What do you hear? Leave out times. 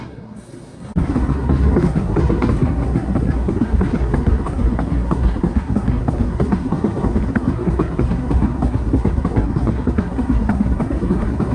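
Vintage New York City subway train running along the track, heard from an open window of the moving car: a loud, steady rumble of the wheels on the rails with a dense run of rattles.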